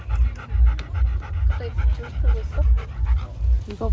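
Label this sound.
dog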